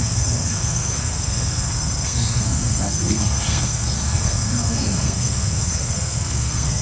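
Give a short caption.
Insects chirring steadily, several high even tones together.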